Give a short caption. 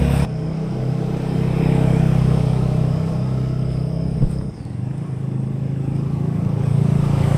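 Yamaha XSR 155 motorcycle's single-cylinder engine and exhaust running.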